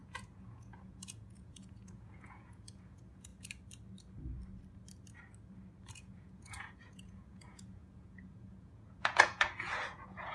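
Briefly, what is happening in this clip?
Sparse, irregular small sharp clicks and snips from close-up hand work on a tabletop craft.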